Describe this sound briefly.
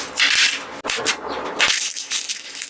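Electric arc welding on mild steel plate: the arc crackles and sizzles in several short tack-weld bursts.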